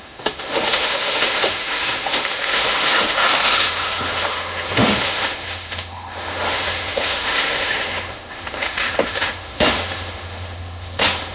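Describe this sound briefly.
Sharp knocks or chopping strokes.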